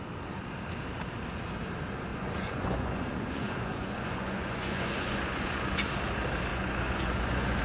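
Toyota Fortuner diesel's four-cylinder turbodiesel engine idling steadily, growing gradually louder. It has the rough diesel sound that is normal for this engine.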